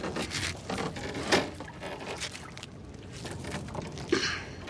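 Water splashing and dripping as a wet gill net is hauled over the side into a small boat, with a few sharp knocks against the hull.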